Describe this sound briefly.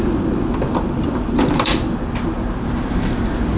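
Kitchen handling sounds: a few sharp clicks and knocks of cupboards and objects being moved.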